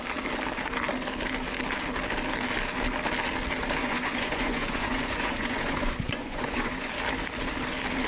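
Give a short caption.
Mountain bike rolling over a rocky trail strewn with loose stones: a steady noisy crunch and rattle of tyres and bike over rock.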